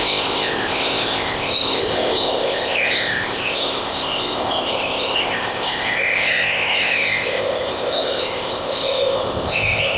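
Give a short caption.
Nature ambience: many birds calling with short chirps and trills, scattered throughout, over a steady background hiss.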